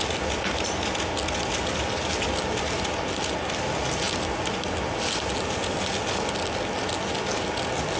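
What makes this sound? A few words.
noise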